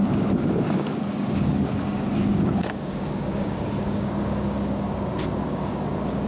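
Steady low engine hum with a constant drone, dropping slightly in level about three seconds in.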